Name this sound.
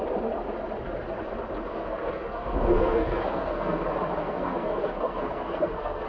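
running water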